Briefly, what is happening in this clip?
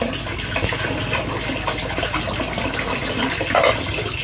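Water running and splashing steadily, with scattered light clicks and knocks.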